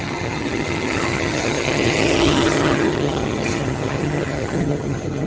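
A motor vehicle running, a steady hum with a broad whoosh that swells up and fades away over the middle seconds.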